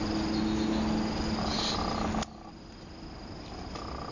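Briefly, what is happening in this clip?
Steady high-pitched insect buzzing over a low steady hum.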